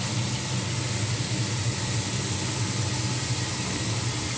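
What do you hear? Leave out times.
Pickup truck's engine idling steadily, a deep even hum heard from inside the cab.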